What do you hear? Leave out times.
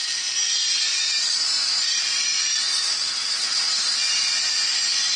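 Rotary tool on a flexible shaft driving a water-cooled diamond cut-off wheel through the rim of a fused-glass drop vessel: a steady, high-pitched grinding of the wheel against the glass, taking a shallow pass.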